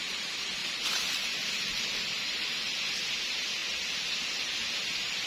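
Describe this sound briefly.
Steady hiss of running water from a shallow forest stream.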